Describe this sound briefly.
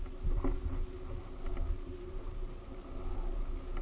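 Mountain bike rolling fast down a rough gravel trail: a steady low rumble of tyres and wind on the microphone.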